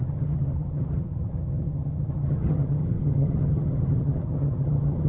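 Strong gusting wind buffeting the microphone in a loud low rumble, with the distant engines of a Boeing 767 airliner on final approach mixed in underneath.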